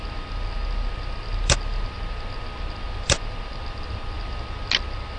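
Three sharp computer-mouse clicks, evenly spaced about a second and a half apart, over a steady microphone hiss and low hum.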